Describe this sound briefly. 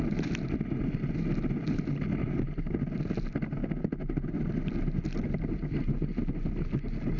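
Water rushing and spraying over a wakeboard-mounted camera as the board skims along behind a towboat, with the boat's engine running steadily underneath.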